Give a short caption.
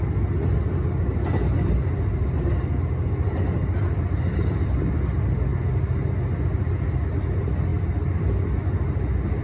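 ET122 diesel railcar running along the line, heard from inside the cab.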